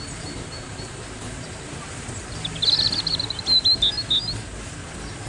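A small bird's quick burst of high chirps about three seconds in, a fast trill followed by a few separate notes, over steady outdoor background noise.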